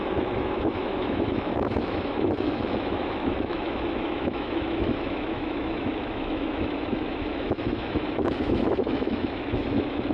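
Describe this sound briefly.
Car driving on a rough dirt road, heard from inside the cabin.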